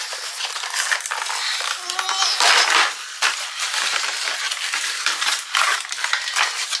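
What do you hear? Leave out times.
Cardboard box being pulled apart and torn open by hand.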